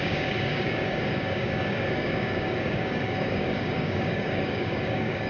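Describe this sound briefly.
Steady cockpit noise of an Eclipse 500 light jet in flight: the rush of its twin Pratt & Whitney PW610F turbofans and airflow over the airframe, with a few faint constant tones in the hum.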